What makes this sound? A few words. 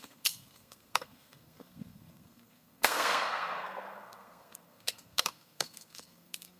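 rifle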